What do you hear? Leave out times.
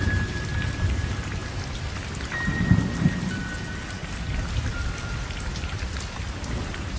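Steady rain with low rolling thunder.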